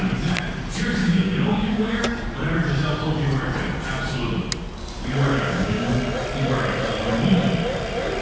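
Indistinct talking in a large, echoing room, with a faint, steady high-pitched whine that starts about halfway through.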